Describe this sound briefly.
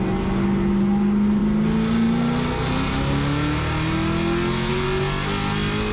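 Holden VY Commodore race car's engine heard from inside the cabin under hard acceleration, its pitch climbing.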